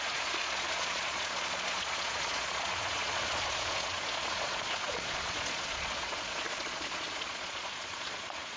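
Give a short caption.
Jackfruit curry sizzling in a hot wok just after ground masala and water are poured in: a dense crackling hiss that slowly dies down.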